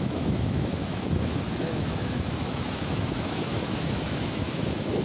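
Ocean surf breaking and washing ashore, a steady rushing noise, with wind rumbling on the microphone.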